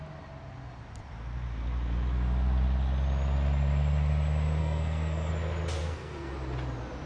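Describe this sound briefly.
Diesel semi-truck engines running as several tractor-trailers pull slowly past one after another, each swelling and fading as it goes by, with a thin high whistle gliding up and down.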